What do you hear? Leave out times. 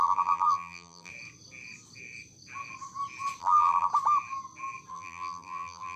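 Zebra dove (perkutut) cooing in short rolling phrases.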